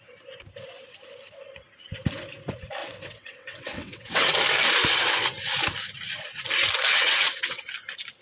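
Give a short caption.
Kittens chewing and pulling at spider plant leaves: crackling, crunching and rustling of the leaves.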